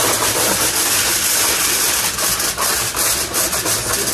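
Aluminium foil crinkling and scraping as it is pressed and crimped down over the rim of a disposable foil roasting tray, a continuous run of short scratchy crackles.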